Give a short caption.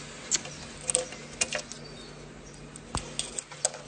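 Scissors snipping through fly-screen mesh as the excess is trimmed along the window frame: a scattering of small sharp clicks, irregularly spaced, over a faint steady hum.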